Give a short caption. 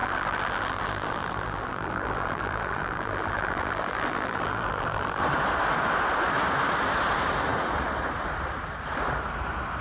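Small sea waves breaking and washing up and back over a sloping concrete seawall.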